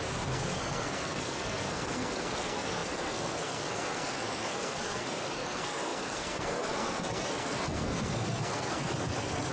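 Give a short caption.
Steady rain with rolls of thunder.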